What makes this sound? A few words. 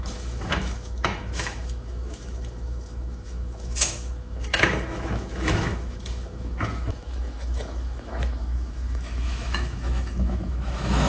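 glassware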